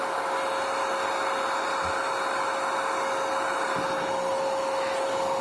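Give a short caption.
Cordless electric paint sprayer (DEKO DKSG20K2) running steadily, spraying thinned paint, a constant motor hum with a high whine over the hiss of the spray.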